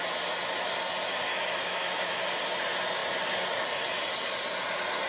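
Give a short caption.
Handheld hot-air dryer running steadily, a constant blowing rush with a low hum, drying a paint wash on a crackle-medium finish.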